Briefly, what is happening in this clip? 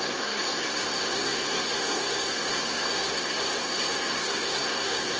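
Countertop blender running steadily, a constant whirr with a high motor whine, blending fresh turmeric root with water.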